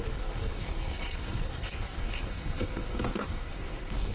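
Orange-handled fabric shears snipping through fabric, a series of short cuts while the front neckline is cut open.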